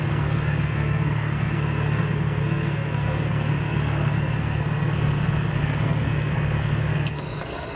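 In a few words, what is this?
drone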